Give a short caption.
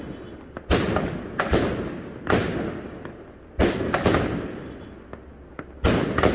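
200-gram consumer firework cakes firing.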